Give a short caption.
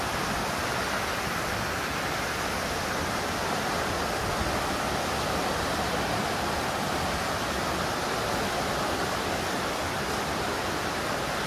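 River rapids rushing over boulders: a steady, unbroken rush of whitewater.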